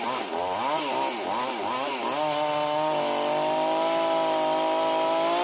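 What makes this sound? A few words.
chainsaw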